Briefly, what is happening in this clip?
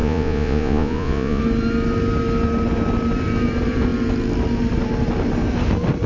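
Sport motorcycle engine running steadily at cruising speed, with heavy rushing noise on the bike-mounted microphone. Over it a police siren wails, its pitch sliding slowly down and sweeping quickly back up, again and again.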